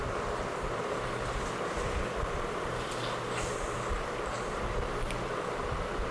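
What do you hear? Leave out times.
Steady, loud rumbling background noise with no speech, and a few faint clicks and knocks scattered through it.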